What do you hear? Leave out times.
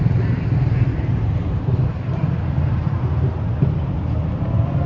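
Steady low rumble of wind buffeting the microphone.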